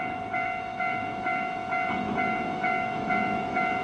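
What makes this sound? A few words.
train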